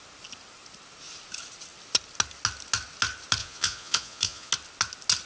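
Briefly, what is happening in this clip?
Dry kindling cracking and snapping under a belt knife.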